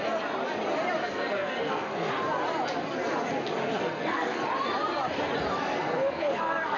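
Crowd chatter: many people talking at once in a busy room.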